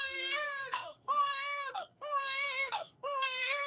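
Newborn baby crying loudly: four wails in a row, each about a second long and held at a steady pitch, with a quick catch of breath between them.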